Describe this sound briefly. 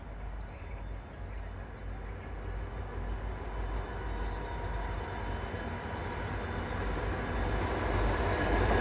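BNSF freight train passing, its diesel locomotives running and its wheels clattering on the rails.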